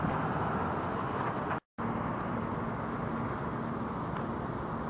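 Steady street traffic noise, broken by a short drop to silence about one and a half seconds in; after it a faint steady hum sits under the traffic.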